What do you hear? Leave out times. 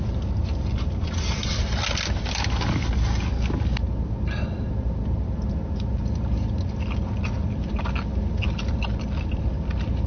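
Close-up eating sounds: big bites into a sauce-covered burger and open chewing, with scattered wet mouth clicks.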